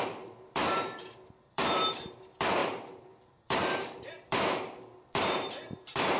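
Semi-automatic pistol fired eight times at an even pace, about one shot a second. Each shot is followed by the ring of a struck steel target.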